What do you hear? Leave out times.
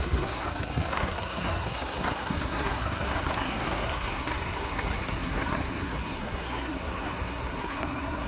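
Outdoor ambient noise on a handheld recording.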